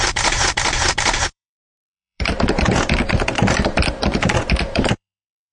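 Rapid camera shutter clicks in two bursts: the first stops about one and a half seconds in, the second runs from about two and a half to five seconds in, with dead silence between.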